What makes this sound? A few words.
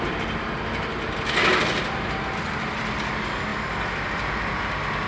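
rail yard machinery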